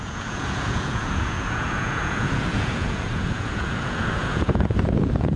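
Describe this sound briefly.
Wind rushing over the microphone of an electric scooter ridden at speed, mixed with tyre and road rumble.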